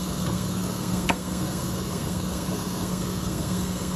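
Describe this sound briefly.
A steady mechanical hum with one constant low tone, with three faint clicks spread through it.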